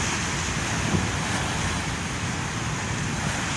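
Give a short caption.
Sea surf washing over shoreline rocks, a steady rushing noise, with some wind on the microphone.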